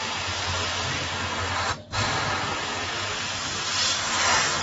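Airbrush hissing as it sprays heavily thinned brown paint in small camouflage mottles onto a model tank hull. It breaks off for a moment about two seconds in and comes back louder near the end as the trigger is pulled further.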